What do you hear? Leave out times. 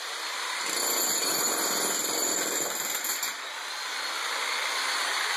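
Electric demolition hammer chiselling into a concrete floor.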